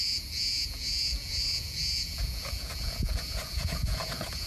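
Trigger spray bottle squirting iron fallout remover onto a wheel hubcap in quick pumps, about three hissing squirts a second, stopping about two seconds in. Light clicks and rubs follow as a hand touches the hubcap.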